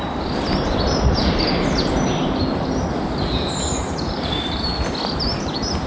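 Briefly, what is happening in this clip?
Several small songbirds chirping and singing in short, high phrases, over steady background noise.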